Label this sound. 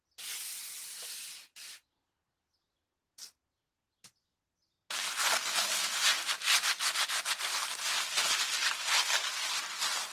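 scrubbing brush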